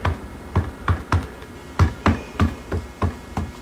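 Ink pad dabbed repeatedly against a rubber stamp to load it with ink, a faint soft tap about three times a second.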